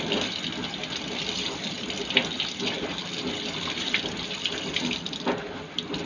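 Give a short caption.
Kitchen tap running into a stainless steel sink, the stream splashing over a whole fish as it is rinsed and rubbed by hand to wash out the blood. Irregular small splashes and knocks come as the fish is turned.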